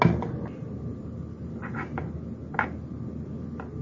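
A few faint, scattered taps and clicks over a low steady hum.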